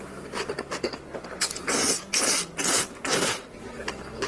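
Close-miked mukbang eating sounds: slurping thick spicy fried rice noodles, then wet chewing, with a cluster of four short loud slurps between about one and a half and three seconds in.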